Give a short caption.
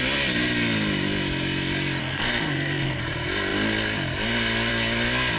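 Enduro motorcycle engine ticking over with a brief rev.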